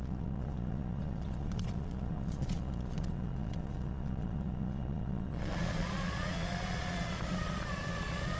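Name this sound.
chainsaw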